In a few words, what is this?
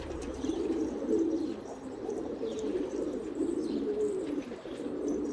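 pigeon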